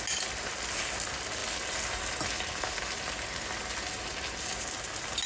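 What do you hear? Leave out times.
Beaten eggs being poured onto diced peppers, tomato and onion frying in butter in a hot pan: a steady sizzle, with a few sharp clicks scattered through it.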